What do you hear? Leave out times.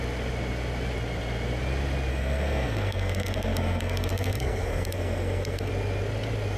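Suzuki GSX1400 inline-four motorcycle engine under way, with a heavy rush of wind and road noise at motorway speed.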